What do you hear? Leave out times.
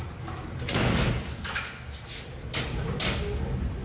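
Heavy metal clunks from the stripped-down Ford Courier's sheet-steel cab as it is wiggled into place.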